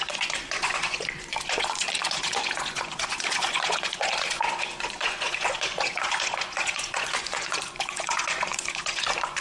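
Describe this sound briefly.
Close-up wet sounds of shampoo and water being worked by hand: a dense, steady run of small squelches and crackles.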